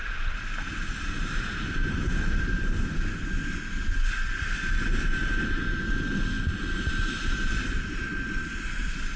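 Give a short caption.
Wind buffeting the microphone of a cased action camera and water rushing under a wakeboard as the rider is towed by the cable.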